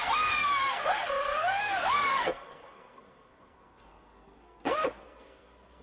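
Pneumatic air nibbler whining as it cuts aluminium sheet, its pitch dipping and rising again and again as the punch bites into the metal. It stops about two and a half seconds in, then gives one short burst near the end.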